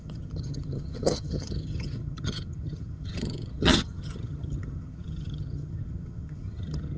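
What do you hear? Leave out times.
Cat purring steadily while being stroked, a low even rumble close to the microphone.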